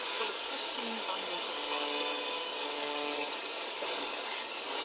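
Loud FM radio static hissing from the TG-184 speaker: pulling the USB stick drops the unit into FM mode, untuned between stations. The hiss starts suddenly and cuts off about four and a half seconds in.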